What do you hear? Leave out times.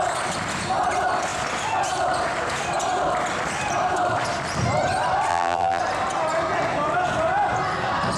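A basketball dribbled on a hardwood gym floor, its bounces heard under the continuous voices of spectators.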